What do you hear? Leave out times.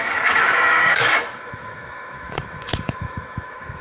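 Bio-Tek Synergy HT microplate reader retracting its plate carrier: a click.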